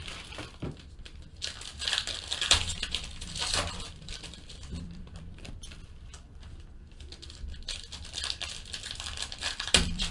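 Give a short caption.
Foil wrappers of Panini Select Football card packs crinkling and tearing as hands rip them open and peel them apart: a run of sharp crackles with short lulls.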